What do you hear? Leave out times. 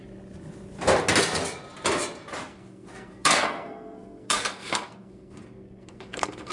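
Kitchen handling sounds over a steady low hum.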